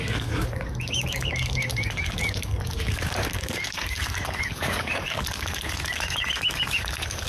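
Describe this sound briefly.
Mute swan cygnets giving runs of short, high peeping calls while the family dabbles in shallow water at the shore.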